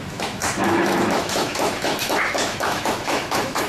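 Brief applause from a small seated audience, separate hand claps audible, several a second, stopping just before the end.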